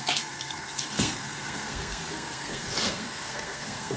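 Bathroom sink tap running water into the basin, a steady rush with a few short sharp sounds on top.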